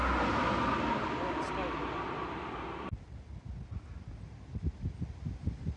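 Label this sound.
wind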